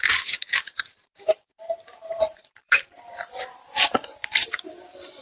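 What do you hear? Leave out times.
Close-up eating sounds of chicken pulled off the bone with fingers and mouth: scattered wet smacks, clicks and chewing.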